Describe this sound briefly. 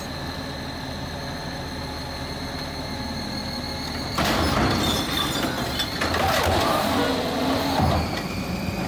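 Natural-gas automated side-loader garbage truck running, with a steady high whine, while its arm lifts and dumps curbside carts; loud clanks and bangs of the carts and arm come in two clusters.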